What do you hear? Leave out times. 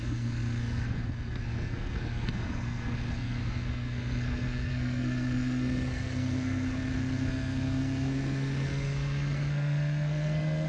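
BMW S1000RR's inline-four engine running under way at moderate revs, with wind rush.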